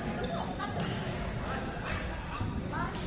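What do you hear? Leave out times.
Busy badminton hall: indistinct voices of many players talking and calling across the courts, with frequent sharp racket hits on shuttlecocks scattered throughout, echoing in the large gym.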